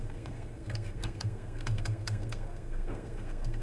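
Light, irregular clicks and taps of a stylus writing on a pen tablet, over a faint low hum.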